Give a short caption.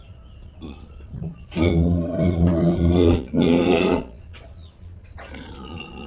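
A sow grunting during artificial insemination. The grunts come in a few short runs.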